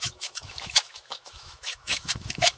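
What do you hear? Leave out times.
Steel trowel scraping and tapping on a cultured stone sill cap as mortar is spread onto it, in many short strokes.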